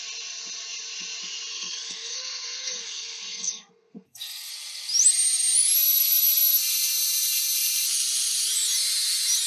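Brushless motor of a small 3-inch FPV quadcopter spinning with no prop during a bench motor test: a high whine that steps up in pitch as the throttle is raised. It breaks off briefly about three and a half seconds in, comes back louder and higher, then drops away as the motor spins down near the end. This bearing check finds the motor 'not too bad'.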